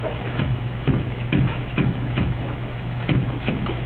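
Irregular light clicks and taps of a stylus on a writing screen as handwriting is put down, over a steady low hum.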